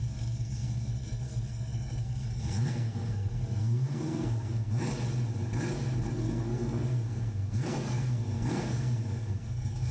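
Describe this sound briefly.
1967 Ford Mustang with Holley Sniper fuel injection, heard through its JBA exhaust system.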